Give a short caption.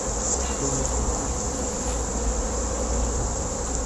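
Honeybees buzzing steadily around an opened wooden hive, with individual bees flying close by. A few sharp knocks from the hive being handled cut through.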